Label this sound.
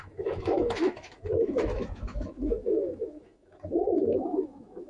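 pigeon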